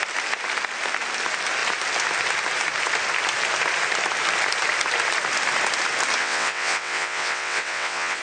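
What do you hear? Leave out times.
A large audience clapping steadily: sustained applause made of many dense, overlapping claps.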